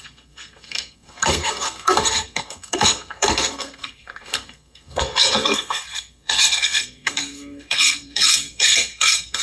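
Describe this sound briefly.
A metal spoon scraping and clinking against a stainless steel saucepan in quick, irregular strokes as thick cream is scooped out.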